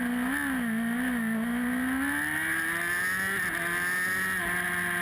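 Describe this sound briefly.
Racing superbike's engine heard onboard at a race start.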